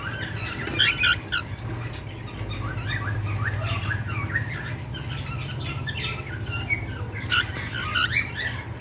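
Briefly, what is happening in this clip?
Cockatiels in a nest box giving many short chirps and raspy squawks, with a low steady hum underneath.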